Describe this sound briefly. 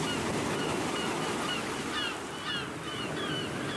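Small ocean waves breaking and washing onto a sandy beach.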